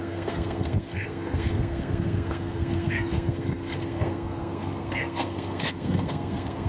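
Scattered knocks, bumps and rustling as a limp person is slid and pushed across a car's back seat, over a steady low hum.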